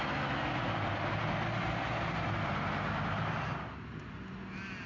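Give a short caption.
City buses' diesel engines running and moving off, over steady road traffic noise.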